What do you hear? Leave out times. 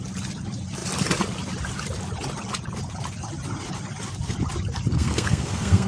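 Shallow seawater lapping and trickling among rocks in small irregular splashes.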